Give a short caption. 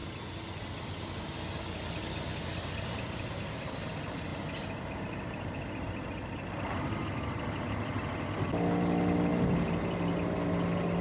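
Scania P420 tipper truck's diesel engine idling steadily while the tipper body is worked.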